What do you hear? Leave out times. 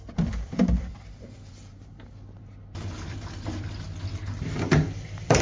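Plastic spray bottles and containers knocking and clattering as they are handled, over a steady low hum.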